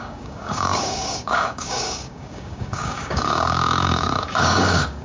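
A woman snoring loudly in a string of heavy, exaggerated snores. The longest and loudest two come in the second half.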